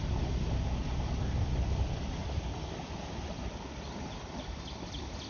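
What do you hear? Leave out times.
Low rumble of the boat under way.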